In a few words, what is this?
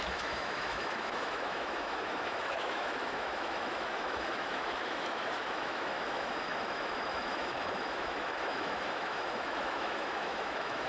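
water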